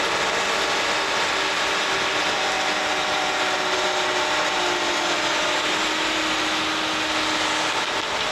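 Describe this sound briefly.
Heavy construction machinery at work: the diesel engine and winches of a Liebherr HS 875 crawler crane working a diaphragm wall grab, a steady mechanical din with several whining tones.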